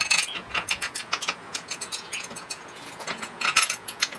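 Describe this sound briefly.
Steel fabrication work.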